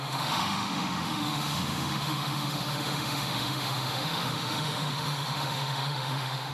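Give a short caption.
Twin 627 hp supercharged V8 outboard engines starting up and running.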